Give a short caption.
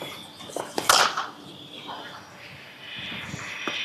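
Cricket bat striking the ball in the nets.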